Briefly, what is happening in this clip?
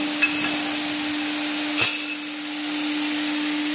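Hydraulic ironworker punching bolt holes in flat steel strips.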